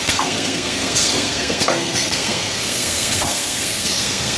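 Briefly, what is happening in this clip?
Kitchen towel roll bundle packing machine and its conveyor running.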